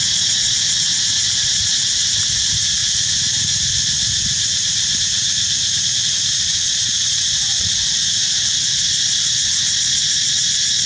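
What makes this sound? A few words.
insects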